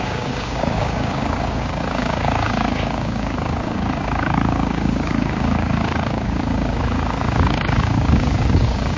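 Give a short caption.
EC135 air-ambulance helicopter hovering and setting down on its skids, with a heavy rotor beat.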